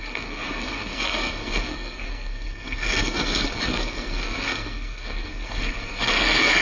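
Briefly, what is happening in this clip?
Snowboard edges sliding and scraping on hard-packed halfpipe snow, with louder scraping surges at the turns on the walls. The sound grows louder as the ride picks up speed, over a low rumble of wind on the microphone.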